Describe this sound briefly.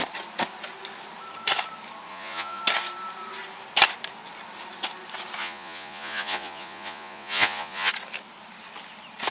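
A metal hoe chopping into garden soil.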